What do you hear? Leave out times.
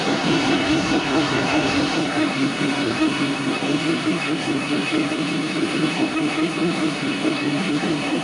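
Tractor diesel engine running at steady, constant revs while powering a slurry pump, a continuous drone whose pitch never rises or falls.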